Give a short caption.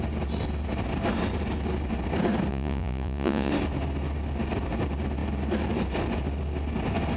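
Live band playing loud: a dense, steady wall of amplified sound over a constant low drone, with scattered drum and cymbal hits.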